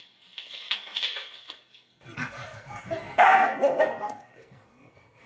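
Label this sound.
dog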